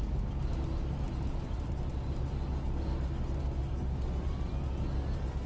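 Steady low rumble of engine and tyre noise from a truck cruising at highway speed, heard from inside the cab. A faint rising whine comes in near the end.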